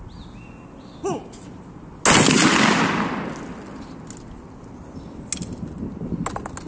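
A single shotgun shot about one and a half seconds in, at a clay target, with a long echoing tail that dies away over a second or so. A few light clicks follow later.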